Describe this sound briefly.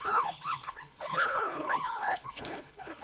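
A litter of young goldendoodle puppies crying and whining together, many short high-pitched overlapping calls without a break.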